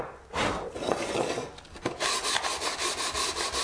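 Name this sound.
sandpaper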